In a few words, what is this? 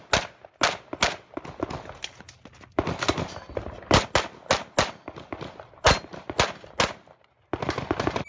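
pistol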